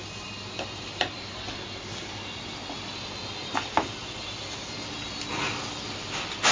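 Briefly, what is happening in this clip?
Chinese cleaver chopping marinated goose on a plastic chopping board.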